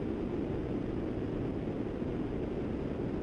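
Steady low hiss of background room noise picked up by an open microphone on a video call.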